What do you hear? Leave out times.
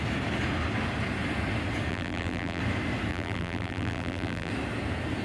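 Double-stack intermodal train's well cars rolling past: a steady noise of steel wheels on the rails, heaviest in the low end.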